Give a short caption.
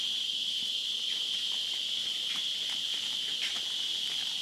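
Steady high-pitched insect chorus: a continuous buzz from many insects, with a few faint clicks scattered through it.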